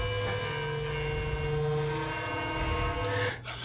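Horror-film score of held, droning tones over a low rumble, steady and tense. Near the end a sudden loud rush of noise cuts in.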